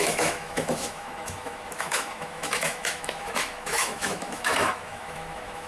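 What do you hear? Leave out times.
Crinkling of a clear plastic bag and clicks and taps of a hard plastic toy case being handled and opened, in irregular bursts with a couple of louder crackles.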